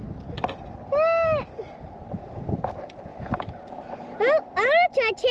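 A child's high voice calling out without words: one drawn-out rising-and-falling call about a second in, then a quick run of short rising calls near the end.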